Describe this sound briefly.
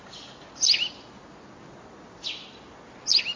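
A bird chirping over and over.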